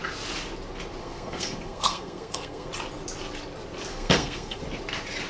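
Forks tapping and scraping in bowls of wet pickled food while two people eat, with small wet clicks throughout and one louder knock about two-thirds of the way through.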